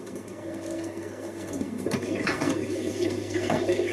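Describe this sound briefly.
Scattered plastic clicks and knocks as the detergent drawer of a Siemens IQ front-loading washing machine is pulled open and handled, over a steady low hum.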